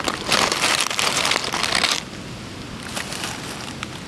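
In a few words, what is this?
leaf litter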